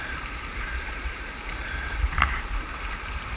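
Whitewater rapids rushing around a kayak as it is paddled through them, with the paddle splashing in the water. One sharp splashing hit stands out about two seconds in.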